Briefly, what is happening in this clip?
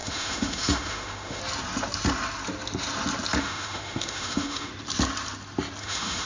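A cardboard automaton of a trout running: its card body segments and wire rods rattling and scraping.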